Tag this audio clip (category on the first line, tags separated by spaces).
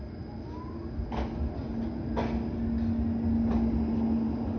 Sound effects > Vehicles
city field-recording Tampere traffic tram